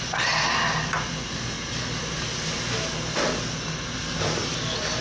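Steady background hiss with a few short eating noises from a bowl of saucy tteokbokki: fork clicks against the plastic bowl and mouth sounds, the loudest about half a second in, with others about a second in and three and a half seconds in.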